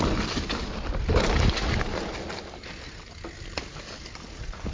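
Mountain bike rolling down a dry dirt trail strewn with leaves: tyres on the dirt and the bike clattering over bumps in a continuous rumble. It is loudest about one and a half seconds in, then eases.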